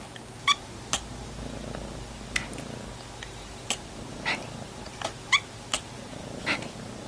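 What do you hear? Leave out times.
Kitten meowing in a tiny, thin voice: a string of about a dozen short, high-pitched meows, with soft purring underneath.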